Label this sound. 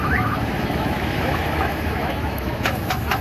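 spatula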